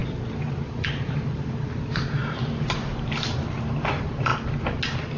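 Close-miked chewing of a fried queso birria taco: a string of wet mouth clicks and crunches, about eight over the few seconds, each short and sharp.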